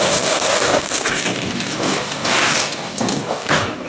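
Rustling and crinkling handling noise with scattered small clicks and crackles.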